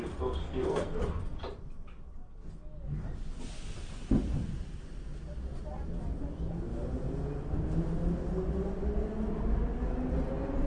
Петроградский р-н, Санкт-Петербург, Россия - METRO SAINT PETERSBURG